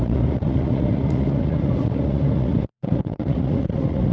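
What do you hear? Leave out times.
Downtown Line MRT train running through a tunnel, heard from inside the carriage: a loud, steady rumble with a faint steady whine.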